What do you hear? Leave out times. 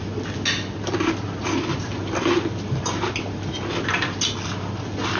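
Forks clinking and scraping on dinner plates while eating, in scattered light clicks.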